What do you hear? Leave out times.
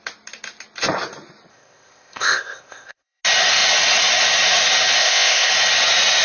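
Hand-held hair dryer blowing.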